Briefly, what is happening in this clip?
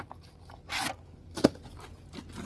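Woven plastic feed-sack snake trap crinkling and rustling as a gloved hand picks it up and handles it, with a few sharp crackles along the way.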